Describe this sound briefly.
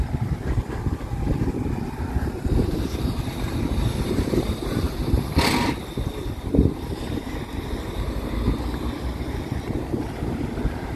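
Wind buffeting the microphone and road rumble while riding a bicycle uphill along a street.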